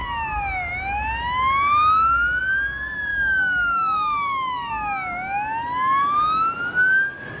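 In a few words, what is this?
siren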